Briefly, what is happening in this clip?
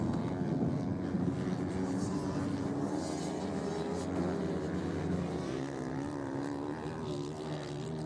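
Several dirt-bike engines running together as the motorcycles race across beach sand. Their pitch keeps rising and falling as the riders rev and change gear.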